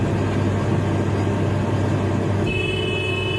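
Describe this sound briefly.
Excavator's diesel engine running steadily, heard from inside the cab.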